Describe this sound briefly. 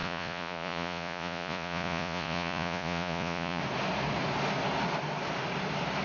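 Boeing 787-9 airliner taxiing past with its jet engines at taxi power: a steady rushing noise with a low hum underneath.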